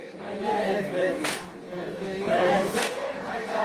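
Crowd of men chanting a nauha, a Shia mourning lament, in unison. About every second and a half comes a sharp collective slap of hands striking chests (matam) in time with the chant.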